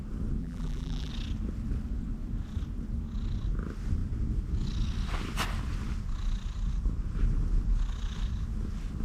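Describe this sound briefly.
Orange tabby cat purring steadily and continuously while being stroked on the head.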